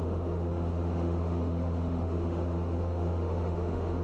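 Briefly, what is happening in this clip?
Single-engine light plane's piston engine and propeller running at steady climb power, heard from inside the cabin as a loud, even drone with a deep hum.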